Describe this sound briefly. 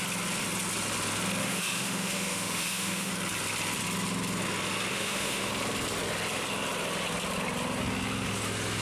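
Small single-cylinder gasoline engine of a portable cement mixer running steadily as the drum turns.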